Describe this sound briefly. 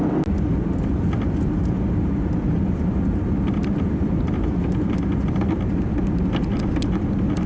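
Airbus A321neo cabin noise from a window seat over the wing during landing: a steady, loud rush of air and engine noise.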